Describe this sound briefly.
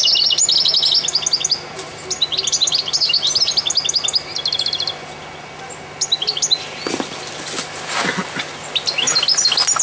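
European goldfinches singing.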